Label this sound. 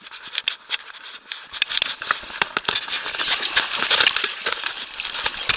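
handling noise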